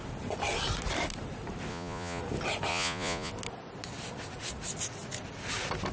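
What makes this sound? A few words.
grater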